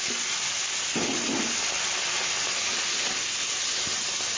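Roughly chopped raw onions frying in hot butter and ghee in a kadhai: a loud, steady sizzle as the cold onions hit the hot fat.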